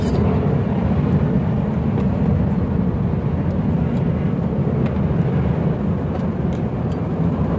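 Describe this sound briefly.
Steady low background rumble.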